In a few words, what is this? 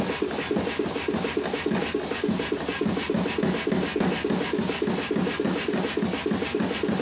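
forging hammer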